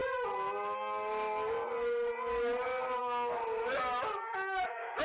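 Two Siberian huskies howling together on the cue 'sing': long drawn-out howls that slide in pitch, the two voices overlapping. There is a brief break near the end before the howling picks up again.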